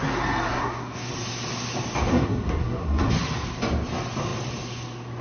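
Haas CNC vertical mill with flood coolant running, its spindle pulling up away from the part between cuts: a steady machine hum with a hiss, then a run of mechanical clunks and thumps about one and a half to three and a half seconds in.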